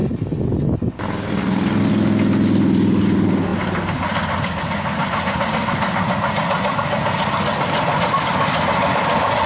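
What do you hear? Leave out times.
Steam-hauled passenger train, led by Bulleid Battle of Britain class Pacific 34067 Tangmere, running past at speed with a steady rush of wheel and coach noise.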